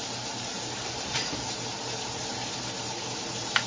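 Steady hiss of a pot of seasoned water heating toward a boil on the stove. There is a faint tick about a second in, and a sharp clink near the end as a spatula goes into the enamelled pot.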